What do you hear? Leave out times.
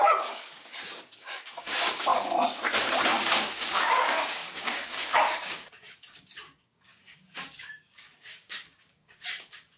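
Dog barking and whimpering over and over, with sharp knocks among the barks.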